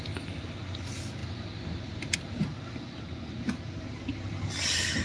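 Steady low drone of a car's engine and running gear heard from inside the cabin, with a few faint clicks and a short hiss near the end.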